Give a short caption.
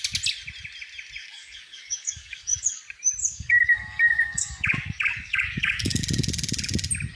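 Several small birds chirping and calling, short whistled notes and sliding chirps.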